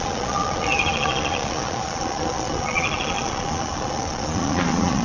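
Forest ambience: a steady high hiss of insects, with two short trilled chirps, one about half a second in and one about two and a half seconds in. A low hum comes in near the end.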